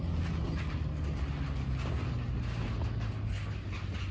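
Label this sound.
motorcycle engine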